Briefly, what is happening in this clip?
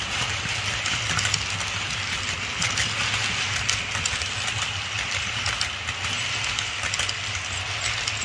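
Model container train running past on the layout track: a steady rumble of wheels and motor.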